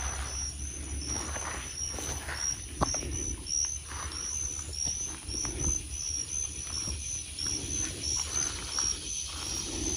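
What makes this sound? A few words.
insects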